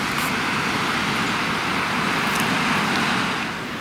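Steady, even hiss of sea surf washing on the shore, easing slightly near the end.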